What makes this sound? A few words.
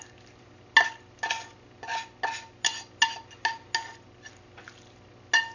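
frying pan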